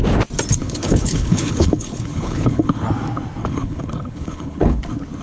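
Clicks, knocks and rustles of someone getting out of a parked car, with heavy thumps at the start and near the end.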